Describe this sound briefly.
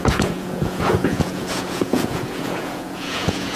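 Dishes and cutlery clattering as a served plate of food is handled.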